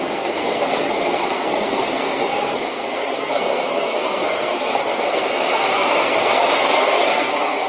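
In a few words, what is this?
vehicle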